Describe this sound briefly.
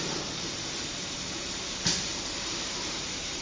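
Pneumatic press of a high-frequency PVC blister sealing machine.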